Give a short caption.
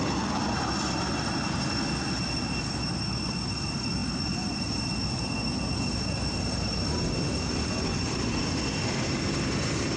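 Roadside traffic.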